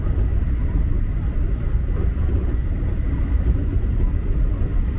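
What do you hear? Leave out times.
Electric rapid train running steadily on the JR Kobe Line, heard from inside the front car: an even low rumble of wheels on track with a faint high tone on top.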